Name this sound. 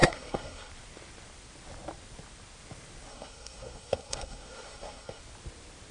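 gun handling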